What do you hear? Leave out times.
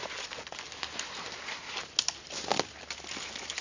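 Footsteps in rubber boots crunching and crackling through dry leaf litter and twigs, with branches rustling.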